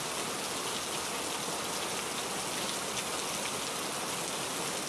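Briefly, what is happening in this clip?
A steady, even hiss like rain, unchanging throughout, with a few faint taps.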